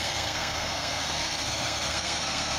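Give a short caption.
Claas Lexion combine harvesters running steadily while harvesting: a constant engine and threshing-machinery drone with a steady hum, slowly growing a little louder.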